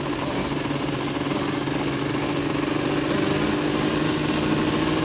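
Dirt bike engine running steadily on the move, its note climbing slowly and getting a little louder.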